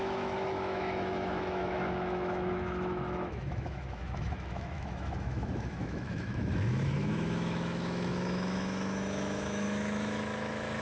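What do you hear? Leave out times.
Twin-turbocharged Ford Coyote V8 in a drag-race Mustang.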